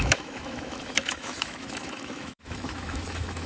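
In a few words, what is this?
cooking pot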